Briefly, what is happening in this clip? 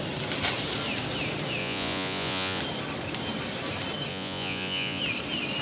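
Outdoor ambience.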